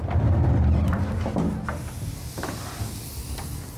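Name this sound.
board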